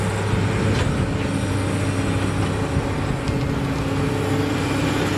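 Diesel engine of a wheeled hydraulic excavator running at a steady speed with a low hum while the machine digs earth.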